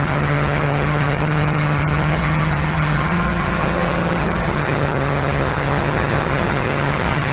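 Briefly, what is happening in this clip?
Spec Racer Ford Gen3 race car's engine heard from the cockpit at racing speed.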